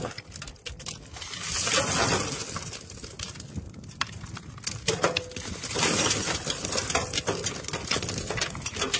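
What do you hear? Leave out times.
A metal hand tool striking and prying at a loose rock face: repeated sharp clinks of metal on stone, with broken stones clattering and sliding down in a few longer rushes.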